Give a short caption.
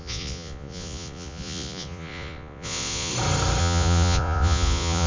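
Airbrush spraying paint in short hissing spurts.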